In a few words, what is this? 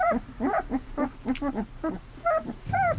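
puppy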